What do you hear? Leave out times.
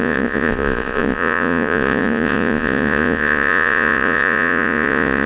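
Peugeot 208 R2 rally car's 1.6-litre four-cylinder engine held at high revs under hard acceleration, heard from inside the cabin.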